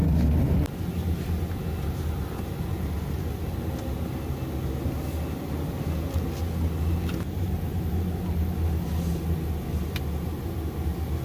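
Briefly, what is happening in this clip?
Car cabin noise while driving.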